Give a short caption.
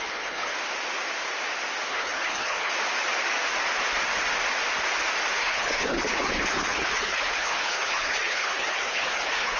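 Heavy rain falling steadily on trees and foliage, a dense even hiss.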